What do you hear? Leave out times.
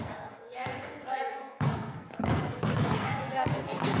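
Volleyballs being struck and bouncing off a sports-hall floor in many irregular sharp knocks, mixed with players' voices, ringing in a large hall.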